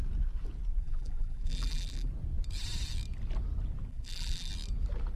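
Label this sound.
fishing reel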